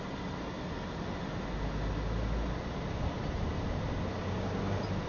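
Car's engine and road noise heard inside the cabin while towing a caravan down a narrow lane, a steady low rumble that swells briefly about two seconds in.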